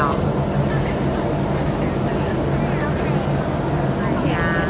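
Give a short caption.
A steady low motor drone with a fixed hum.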